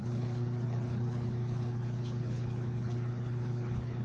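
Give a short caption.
Washing machine's electric wash motor running with a steady hum as the repaired machine is tested.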